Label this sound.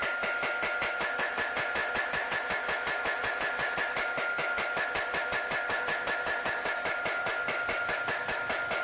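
power hammer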